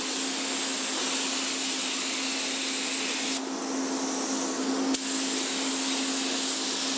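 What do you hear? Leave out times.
Compressed-air gravity-feed spray gun hissing as it sprays paint, over a steady hum.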